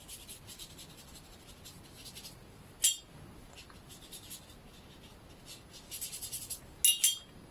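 Watercolour brush rubbing on watercolour paper in faint, repeated short strokes, with two sharp clinks, one about three seconds in and one near the end.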